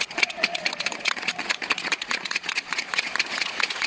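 Rapid, irregular clapping from spectators in a large hall: a dense run of sharp claps, several a second, with a brief voice about half a second in.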